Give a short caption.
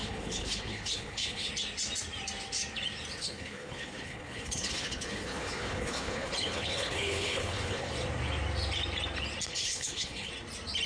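A flock of budgerigars chattering, with many short, high chirps overlapping throughout, and wings flapping as birds move about the cage.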